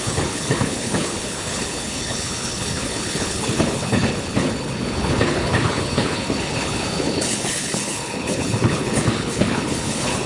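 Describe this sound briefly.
Cars of a slow CSX freight train rolling over a track crossing, their wheels clacking over the rail joints in an irregular stream of knocks. Thin steady wheel squeals come and go.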